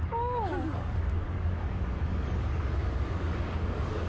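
Steady low rumble of a vehicle crossing a steel truss bridge, heard from inside.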